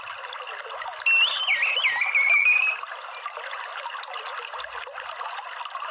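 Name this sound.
thrush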